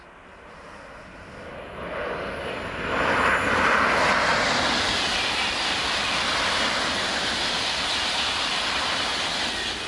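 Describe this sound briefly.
Double-deck TGV high-speed trains passing at speed.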